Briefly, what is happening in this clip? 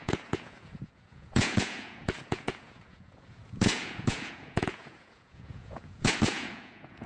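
25-shot 'God of Thunder' consumer firework cake firing.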